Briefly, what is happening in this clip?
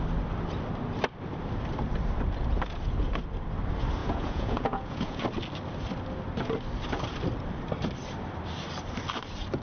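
Outdoor noise with scattered knocks, clicks and rustles as a cardboard skylight box and the skylight's glazed sash are handled on a tiled roof.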